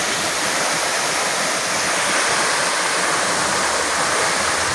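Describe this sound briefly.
Waterfall: a thin cascade falling down a rock cliff onto a shallow pool, making a steady, even rush of water.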